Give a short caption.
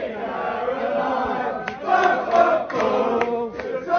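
Football supporters singing a terrace chant together, loud and close.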